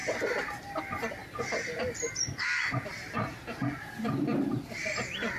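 Chickens in a flock of roosters and hens clucking on and off in short calls, with one louder, short call about halfway through.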